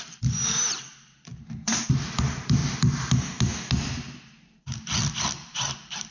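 Milwaukee Fuel cordless drill-driver running in several short bursts as it spins bolts out of a snowmobile's two-stroke twin engine, with sharp clicks in the middle burst.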